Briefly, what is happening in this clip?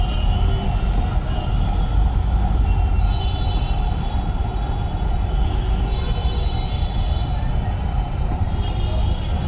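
Busy street traffic: a steady low rumble of vehicles with horns tooting and held over it, and voices in the background.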